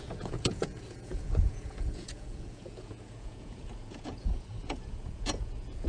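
Irregular knocks and clicks of a plastic cooler and tackle box being handled on a boat deck, about a dozen, the sharpest right at the start, with low rumbles between them.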